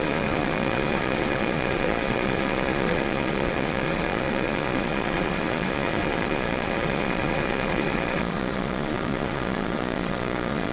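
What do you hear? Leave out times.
Fire engine's heavy engine running steadily.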